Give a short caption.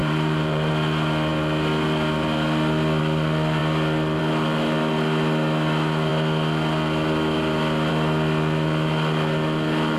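Quicksilver ultralight aircraft's engine and propeller running steadily in level flight, a constant drone.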